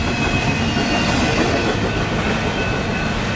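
Union Pacific double-stack container train rolling by, a steady rumble and clatter of wheels on rail as the last well cars pass. A faint high squeal runs over it.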